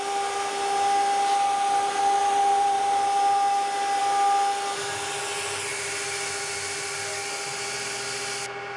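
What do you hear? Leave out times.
CNC stone engraving router's spindle running with a steady high whine while its small bit carves letters into a stone slab.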